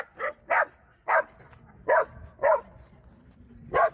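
Puppy barking: about six short, sharp barks in the first three seconds, each one separate, with brief pauses between.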